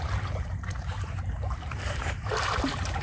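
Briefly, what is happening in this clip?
Pool water sloshing and splashing lightly as a swimmer strokes across the pool, swelling a few times.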